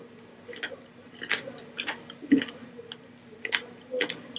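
A person chewing pomegranate seeds: faint, irregular short crunches and clicks as the seeds are bitten, over a faint steady hum.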